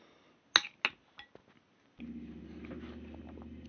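A metal spoon knocking twice against a ceramic bowl, followed by a couple of lighter taps, while stirring beans. From about halfway a steady low hum sets in.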